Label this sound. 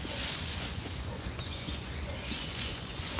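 bird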